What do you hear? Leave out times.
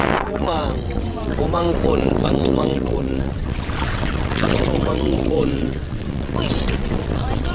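Strong wind buffeting the microphone, a steady low rumbling roar, with brief snatches of voices breaking through a few times.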